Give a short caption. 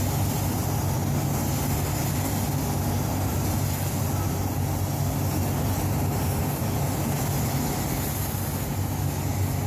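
Compressed-air paint spray gun hissing steadily as it sprays paint onto a car body, over a steady low hum of the spray booth's ventilation.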